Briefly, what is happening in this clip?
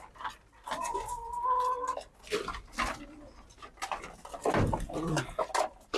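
Caged domestic pigeons and chickens calling.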